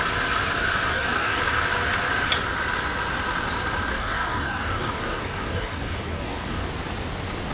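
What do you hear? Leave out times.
Diamond saw cutting through a glass tube turning in a lathe chuck, lubricated with WD-40.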